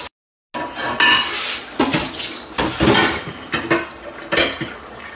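Metal pots, pans and cooking utensils clinking and clattering on a stovetop: about five separate knocks with a short ring, the loudest about a second in and again around three seconds. The sound drops out completely for half a second near the start, a glitch in the live connection.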